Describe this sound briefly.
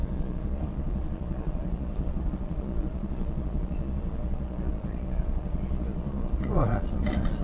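A sheet of glass being handled on a workbench: a few knocks and clinks.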